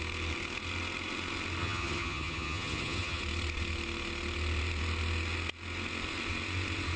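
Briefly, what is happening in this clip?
Racing go-kart engine heard from onboard at speed.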